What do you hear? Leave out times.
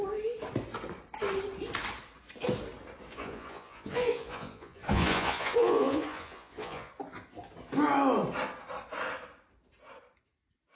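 Two excited pit bull–type dogs whining and grumbling.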